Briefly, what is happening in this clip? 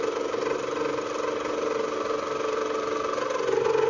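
2M112 drill press running as a milling machine, its cutter cutting a keyway into a rusty steel shaft.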